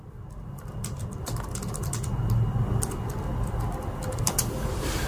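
Typing on a computer keyboard: irregular key clicks, starting about a second in.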